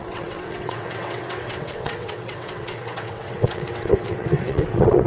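Boat engine running steadily at low speed, a constant hum with fine, rapid, even ticking. Wind buffets the microphone about four and a half seconds in.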